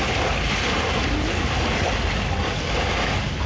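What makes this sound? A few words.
ocean waves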